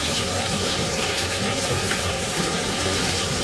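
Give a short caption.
Food deep-frying in hot oil: a steady sizzle with scattered sharp pops.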